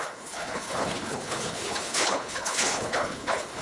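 Kakariki (New Zealand parakeets) giving short chattering calls while they feed, with a couple of short scratchy sounds about one and a half to two and a half seconds in.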